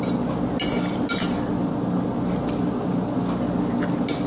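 Metal fork tapping and scraping on a dinner plate: a few light clinks, two close together about a second in, over a faint steady low hum.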